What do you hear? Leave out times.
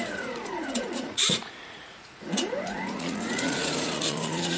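Stepper motors of a homemade pen plotter moving the carriage.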